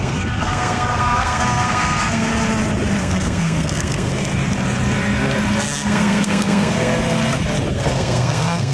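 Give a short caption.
Autocross race car engines at high revs, their pitch climbing and dropping again and again as the cars accelerate and lift off around the circuit.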